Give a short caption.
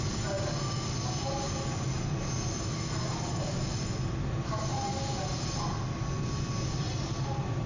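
Seoul Metro 4000-series subway train heard from inside the car while running: a steady rumble of wheels on rail.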